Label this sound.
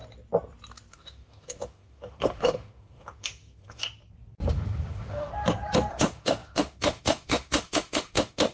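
electric drill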